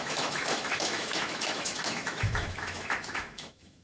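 Audience applauding, dying away shortly before the end, with a low thump about two and a half seconds in.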